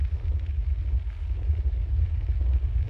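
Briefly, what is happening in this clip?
Wind buffeting the microphone while cycling.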